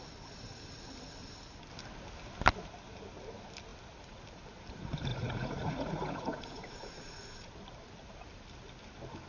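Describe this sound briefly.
Scuba diver breathing through a regulator underwater.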